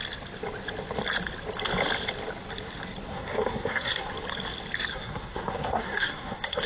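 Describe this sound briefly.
Kayak paddling on calm water: the paddle blades dip in stroke after stroke, with water dripping and trickling off them between strokes.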